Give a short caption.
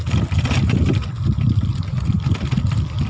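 Wind buffeting the microphone of a camera riding along on a moving bicycle.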